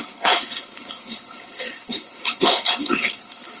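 Plastic clicks from the vent tab and lid of a Tupperware Crystal Wave Plus microwave soup mug as the vent is pushed down and the lid is worked off. There is one sharp click about half a second in and a quick cluster of clicks near three seconds.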